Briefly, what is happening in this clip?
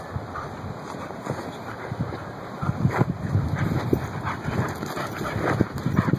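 A boxer and a black puppy play-fighting.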